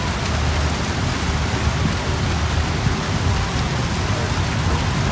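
Fountain jet and small waterfalls splashing into a pond: a steady rush of falling water.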